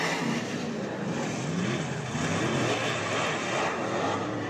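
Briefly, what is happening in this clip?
A pack of dirt late model race cars running around a dirt oval, their V8 engines' pitch rising and falling as they rev through the turns.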